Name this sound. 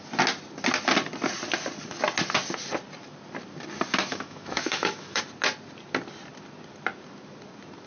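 paper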